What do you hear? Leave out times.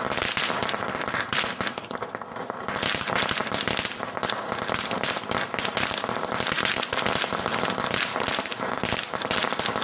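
Ground fountain firework spraying sparks with a dense, rapid crackling.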